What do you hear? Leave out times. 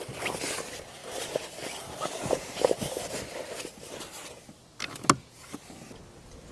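Zippers being pulled open and shut in a run of short, irregular strokes, with rustling and scraping of camping gear.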